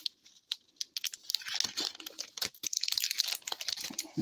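Foil wrapper of a hockey card pack crinkling and tearing in sharp, irregular crackles as it is peeled off the cards, with a dull handling bump near the end.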